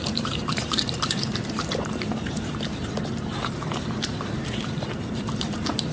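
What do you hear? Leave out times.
A raccoon chewing and smacking its lips.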